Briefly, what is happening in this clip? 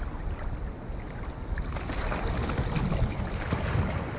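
Seawater sloshing and washing over a waterproof action camera held at the surface, as small waves pass: a continuous muffled rushing with low rumble.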